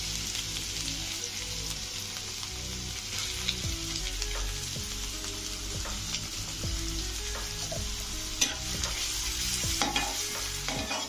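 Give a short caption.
Food frying in hot oil in a pan.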